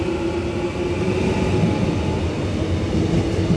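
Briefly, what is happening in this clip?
Korail Class 331000 electric multiple unit pulling away from the platform: its inverter-driven traction motors whine in tones that climb in pitch as it gathers speed, over the rumble of wheels on the rails.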